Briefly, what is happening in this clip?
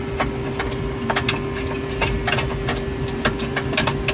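Irregular light metal clicks and taps as metal J clips are hooked into the back of a van's seat base, over a faint steady hum.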